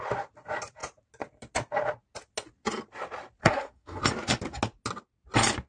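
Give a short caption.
Hand-held can opener cranked around the lids of metal tins, a run of sharp metallic clicks and crunches coming in several bursts with short pauses between.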